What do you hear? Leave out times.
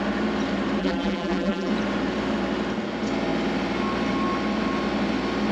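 An engine running steadily at constant speed.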